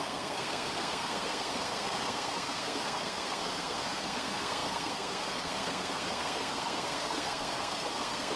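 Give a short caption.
Mountain stream cascading down a waterfall and rushing over large boulders: a loud, steady rush of water that never changes.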